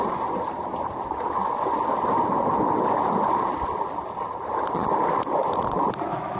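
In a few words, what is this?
sea water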